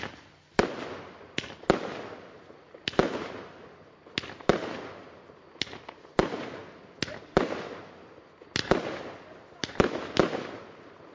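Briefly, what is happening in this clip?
A Lesli "Stroboboom!" 36-shot 20 mm salute cake firing.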